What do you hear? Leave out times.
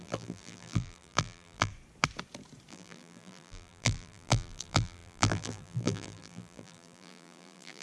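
Sharp wooden knocks and chops, irregular and coming in clusters, of sticks being split into kindling with a blade on a log.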